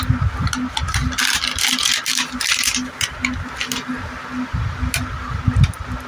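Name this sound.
candy wrapper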